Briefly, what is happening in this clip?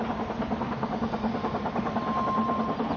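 Hunslet-built narrow-gauge steam locomotive Blanche working a train at a distance, a steady rumble of exhaust and carriages that grows louder.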